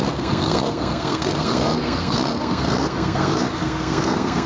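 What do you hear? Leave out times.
Rally car engine running close by, revved up and down over and over.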